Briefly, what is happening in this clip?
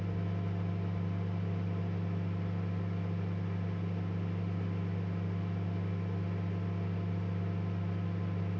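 Microwave oven running.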